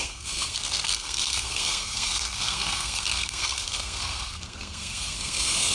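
Alaskan malamute chewing in leafy vegetation, with a few soft crunches and rustles over a steady background hiss.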